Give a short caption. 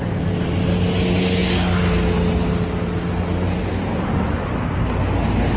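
Team support cars with bicycles on their roof racks driving past one after another, engines running and tyres on tarmac, each pass swelling and fading.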